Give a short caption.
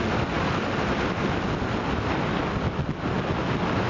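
Loud, steady rush of airflow buffeting the onboard camera microphone of an FPV Raptor RC plane in flight, with a few brief dips in the noise.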